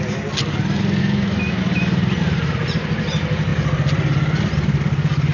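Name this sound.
engine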